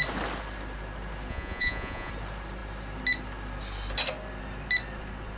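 Excavator warning beeper sounding single short, high beeps, one about every second and a half, over a low steady hum, as the Hitachi long-arm RC excavator swings its arm.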